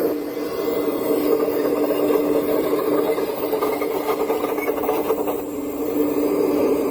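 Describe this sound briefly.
Radio-controlled scale model of a Liebherr 970 excavator working, its motors and gearing giving a steady mechanical whir that eases off briefly a few times as the arm and bucket move.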